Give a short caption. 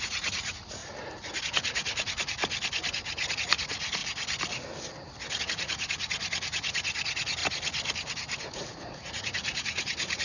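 Wooden hand-drill spindle spun back and forth between the palms, its tip grinding in the notch of a wooden fireboard to make a friction fire: a rhythmic hissing rub.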